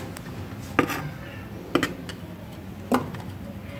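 Three light clicks about a second apart as a WD-40 spray can is handled, with faint background noise between them.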